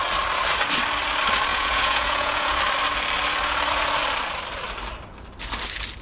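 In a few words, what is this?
hedge trimmer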